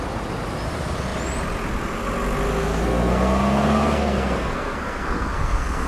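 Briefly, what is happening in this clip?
Tram running along its route: a steady rumble from the wheels and running gear, with the traction motors' whine bending up and down in pitch.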